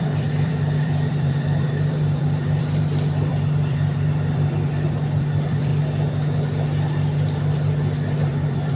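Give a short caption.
Interior running noise of a Siemens Modular Metro electric train travelling on elevated track: a steady low hum over an even rumble of wheels on rail.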